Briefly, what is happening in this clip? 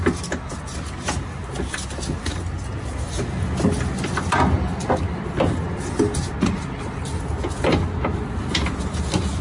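Hand socket ratchet on an 18 mm bolt clicking in short runs as the bolt is tightened by hand.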